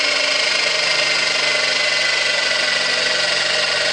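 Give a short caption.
A high-speed train of 3D-printed plastic gears in a fluid-filled housing, driven by a motor, making a loud whirring rattle with whines that slowly fall in pitch. Some gears have already lost teeth.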